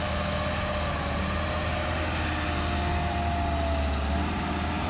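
Kobelco SK120 Mark IV hydraulic excavator's diesel engine running steadily under load as it dumps a bucket of soil and swings. A faint hydraulic whine rises a little, then drops about four seconds in.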